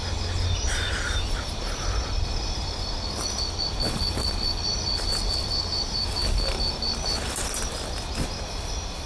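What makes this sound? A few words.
insects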